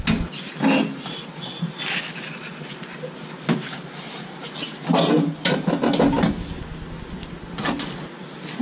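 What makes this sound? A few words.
impact driver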